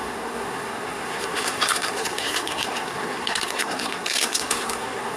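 Soft crinkling of clear plastic packaging with light clicks as small metal soldering iron tips are handled, in a few short bursts about two, three and a half, and four and a half seconds in.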